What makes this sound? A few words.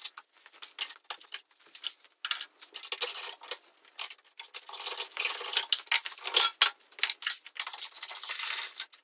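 ratchet wrench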